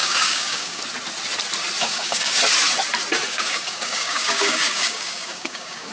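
Outdoor ambience: a steady hiss that swells and fades twice, with scattered sharp clicks and taps throughout.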